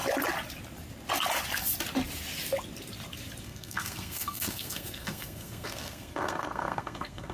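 Irregular splashes and drips of water with scattered small knocks as wet fishing gear and a landing net are handled, plus a short rattling patch near the end.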